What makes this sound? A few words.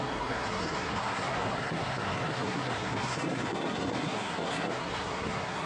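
train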